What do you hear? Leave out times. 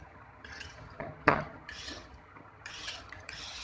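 Small brushed DC motors of a homemade PVC-pipe robotic arm running in short, irregular spurts, with clicking and rattling from its gears and joints as it moves.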